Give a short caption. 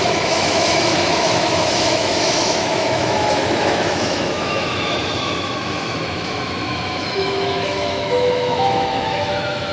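SBS Transit C751C metro train running, heard from inside the car: steady rumble of wheels on rail with a whine from the traction motors.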